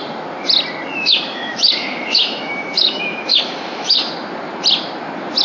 Soundscapes > Nature
Short Burst of Bird Twittering
Short clip of sparrow in an urban street, recorded on phone.
bird, chirp, sparrow, short-clip, twittering, tweet, tweeting